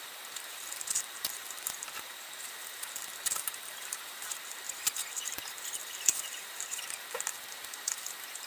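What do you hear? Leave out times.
Hand-stitching leather: thread drawn through the stitch holes of a small leather piece, with faint, scattered rasps and small clicks as it is pulled tight.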